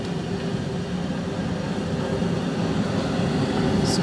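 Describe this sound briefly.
Steady low roar of a commercial wok station, its gas burner and extraction running.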